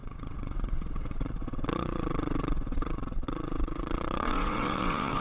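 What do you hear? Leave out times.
Kawasaki KX450F four-stroke motocross engine, heard close from the rear fender, revving up and down again and again as it is ridden around the track. Wind buffeting and the clatter of bumps run under it.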